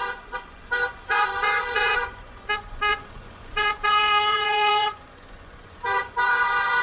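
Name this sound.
car horn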